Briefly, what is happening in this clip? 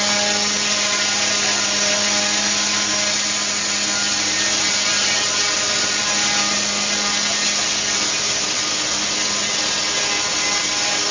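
Align T-REX 150X micro electric RC helicopter hovering.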